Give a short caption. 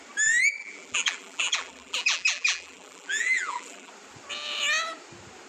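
Pet green parakeet giving a long string of short whistled calls. Most are quick rising sweeps.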